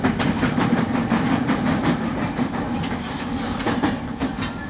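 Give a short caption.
Running noise inside a JR East 209 series 2100-subseries motor car: a steady rumble of wheels on rail, with knocks and clickety-clack from rail joints.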